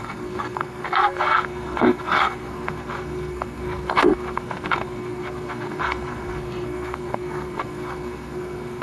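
Irregular rattles, scrapes and knocks inside a vehicle cabin driving on a sand beach, over a steady hum. The sharpest knock comes about three and a half seconds in.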